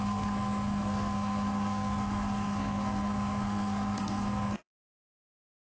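Steady electrical hum with background hiss from the recording setup, a few fixed tones held without change; it cuts off abruptly to dead silence about five seconds in.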